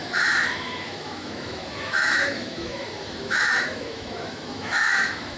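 A crow cawing four times, short calls spaced about a second and a half apart.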